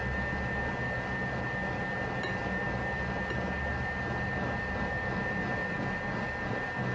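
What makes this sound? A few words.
food processor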